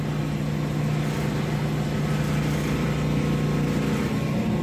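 RMF MB2000 stainless steel paddle blender running empty, its electric drive motors turning the paddle shafts with a steady hum and a strong low tone. The shaft bearings are spinning smoothly, with no rubbing of the paddles in the trough.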